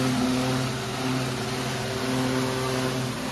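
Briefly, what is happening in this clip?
Steam cleaner jet hissing against a car's fuel filler recess.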